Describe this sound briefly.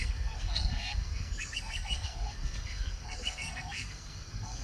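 A cheetah chirping.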